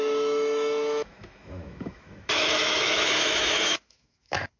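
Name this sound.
table saw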